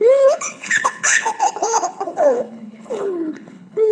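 A baby laughing and squealing: a run of quick, high, rising laughs lasting about three seconds, then trailing off.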